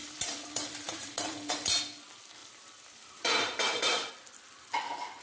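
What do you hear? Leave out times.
Whole spices and garlic sizzling in hot oil in a steel kadai, with a steel ladle scraping and clicking against the pan as they are stirred.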